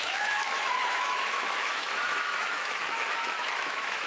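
Audience applauding loudly, with a few voices cheering above the clapping.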